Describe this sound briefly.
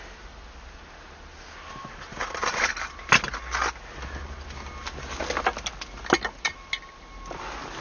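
Scattered clicks, taps and light rattles of plastic dashboard trim and its wiring being handled.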